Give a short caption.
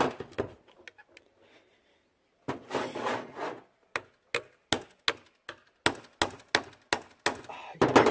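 Hammer blows driving a screwdriver into the seam of a welding-machine transformer's laminated iron core to split the core apart.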